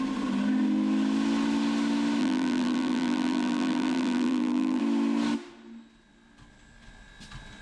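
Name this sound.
steam whistle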